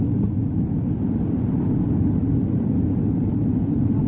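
Airliner cabin noise on the approach to landing: the steady, loud low roar of the engines and the airflow over the fuselage, heard from a window seat with the flaps extended.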